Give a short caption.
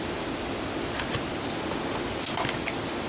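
Scattered sharp clicks and light taps of long nail extensions and a plastic nail-art stamper being handled.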